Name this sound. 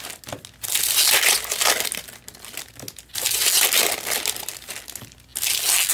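card wrapper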